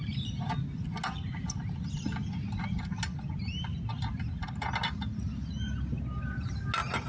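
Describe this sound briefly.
Birds chirping and singing.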